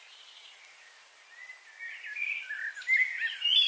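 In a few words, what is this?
bird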